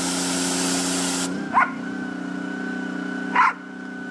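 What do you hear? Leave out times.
Boykin Spaniel barking, about four short barks, over a running pressure washer.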